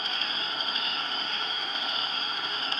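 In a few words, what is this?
animal chorus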